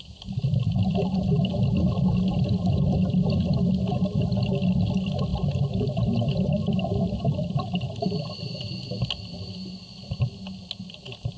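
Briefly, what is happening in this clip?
Underwater sound over a coral reef.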